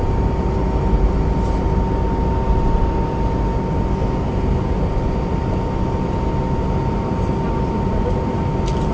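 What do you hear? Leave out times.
Cabin noise of an Airbus A320-232 taxiing, its IAE V2500 engines at idle.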